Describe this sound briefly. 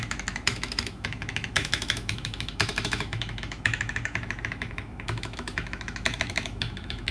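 Typing on a polycarbonate TGR Alice mechanical keyboard built with an FR4 plate, lubed Shiro switches and GMK keycaps. It makes a quick, irregular run of key clacks with a few short pauses.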